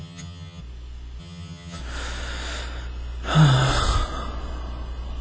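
A man breathing close to a headset microphone: a soft breath in about two seconds in, then a louder sighing breath out with a brief low voice in it about a second later, over a steady low electrical hum.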